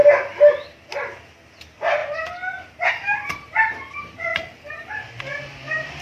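A dog barking four times in quick succession at the start, followed by a run of short, higher, yelping notes that slide up and down. A few sharp clicks sound in between.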